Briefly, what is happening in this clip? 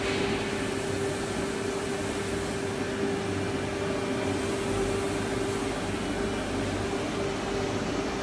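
Hanger-type shot blasting machine running: a steady machine hum and hiss.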